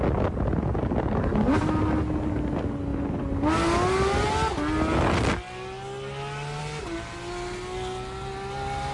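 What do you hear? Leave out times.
Ferrari sports car accelerating hard beside a moving car.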